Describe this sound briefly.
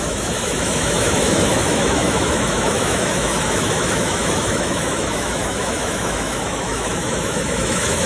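Small ocean waves breaking and washing up a sandy beach.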